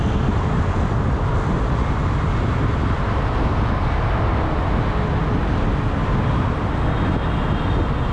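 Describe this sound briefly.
Steady road and traffic noise from a moving vehicle, heavy with low rumble.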